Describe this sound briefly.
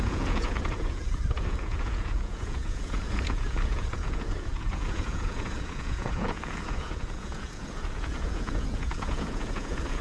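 Wind buffeting a helmet- or chest-mounted camera's microphone while a mountain bike rolls fast down a dirt trail, with tyre noise and many short rattles and knocks as the bike goes over bumps.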